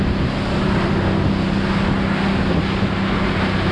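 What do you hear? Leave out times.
Motorboat under way: the engine running as a steady drone.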